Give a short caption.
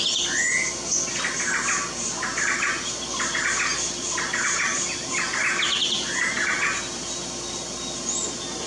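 Green-winged saltator (trinca-ferro) singing: a few quick high notes.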